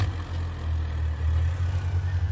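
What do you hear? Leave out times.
Powertrac Euro 55 tractor's diesel engine working under load as it drags a karaha earth-leveling scraper through sand. The revs rise and fall several times.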